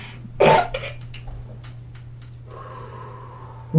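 A man finishing a draw through a portable electric dab rig's glass mouthpiece, a faint airy hiss, then a sudden loud exhale about half a second in, followed by quieter breathing and a brief low vocal sound near the end.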